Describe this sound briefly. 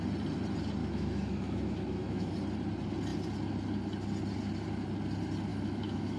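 Heavy vehicle engine running steadily at a constant low pitch, without revving.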